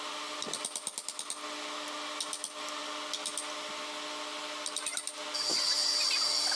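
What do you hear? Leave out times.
Wooden mallet striking a steel chisel into a hardwood block in quick runs of sharp taps, over a steady hum.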